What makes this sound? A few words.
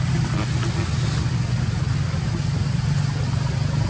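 rumble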